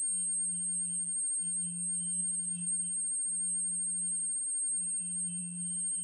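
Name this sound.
hum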